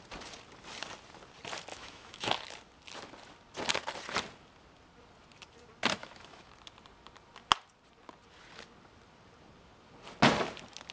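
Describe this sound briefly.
Irregular crackling, tearing and rustling bursts as the purple bracts of a banana flower are peeled and snapped off by hand, with a few sharper snaps.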